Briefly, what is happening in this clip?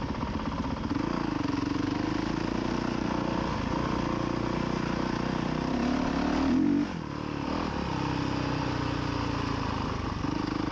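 Enduro dirt bike engine heard from on the bike.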